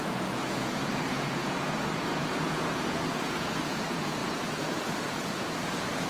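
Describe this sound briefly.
Steady hum of city road traffic, a continuous wash of passing cars and minibuses with no distinct events.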